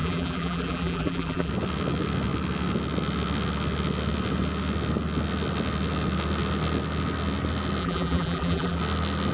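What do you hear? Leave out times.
Engine of the vehicle carrying the phone running steadily at road speed, with wind noise on the microphone.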